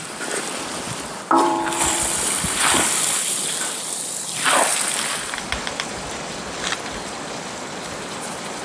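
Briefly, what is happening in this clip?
Food frying on a large iron saz griddle, sizzling while a wooden spatula stirs and scrapes it across the metal.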